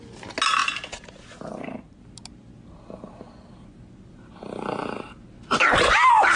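Small dog making short sounds over its food bowl, then a loud vocal sound that wavers up and down in pitch near the end.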